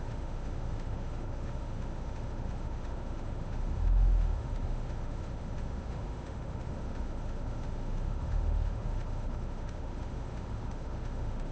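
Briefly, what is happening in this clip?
Car's turn-signal indicator ticking steadily inside the cabin over a low engine and road hum.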